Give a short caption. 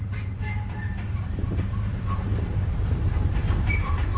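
An old International KB-3 truck driving past close by.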